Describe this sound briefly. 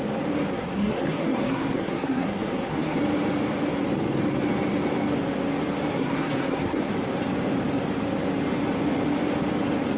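A steady mechanical hum, like a running motor.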